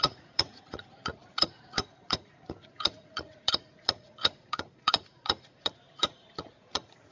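Pestle pounding raw green banana mash in a stone mortar: dull knocks in a steady rhythm of about three a second.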